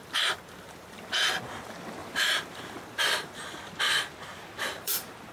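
A woman crying: a run of short gasping sobs, about seven, roughly one a second.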